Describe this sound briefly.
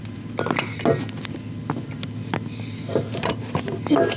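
Handling noise from a phone being picked at and set in place: scattered sharp knocks and taps against the microphone.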